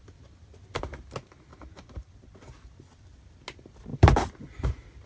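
A cardboard laptop box being handled and turned around by its handle: a few scattered knocks and rustles, the loudest bump a little under four and a half seconds in.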